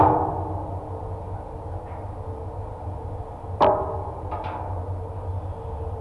Jūrmala, Latvia, empty sport hall contact
contact mics and geophone on Majori Sport Hall constructions. The Hall is known for: Recognition at the Award of Latvian architecture 2007
Nomination for Russian architecture prize Arhip 2009
Shortlisted at EU prize for Contemporary architecture - Mies Van Der Rohe Award 2009
Vidzeme, Latvija